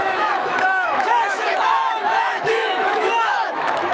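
A crowd of men and boys shouting together, many raised voices overlapping without a break.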